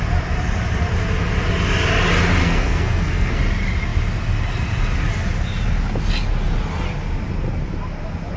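Steady low engine and road rumble heard inside a car's cabin while driving through traffic.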